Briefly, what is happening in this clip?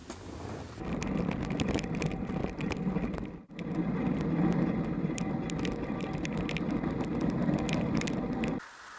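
Radon ZR Race 6.0 mountain bike ridden over a snowy forest trail, heard from an action camera riding along: a loud low rumble of tyres and wind on the microphone, full of quick rattles and knocks from the bike over bumps. It comes in three stretches that start and stop abruptly.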